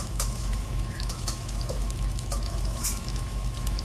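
Light scattered clicks and scrapes of a wire whisk in a stainless steel mixing bowl, over a faint steady hiss and low hum.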